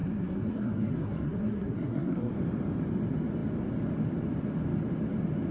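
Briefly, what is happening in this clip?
Boeing 737-800 passenger cabin noise in flight: a steady, deep rush of airflow and the drone of its CFM56-7B engines, unchanging throughout.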